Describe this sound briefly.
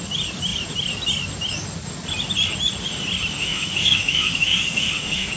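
Bee-eaters calling from a perched flock.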